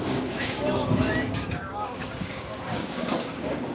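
Distant shouts and calls of voices across an outdoor soccer field during play, over a low wind rumble on the microphone.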